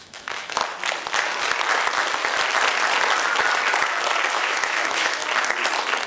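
Audience applauding in a theatre: scattered claps at first, quickly building into steady clapping from the whole house.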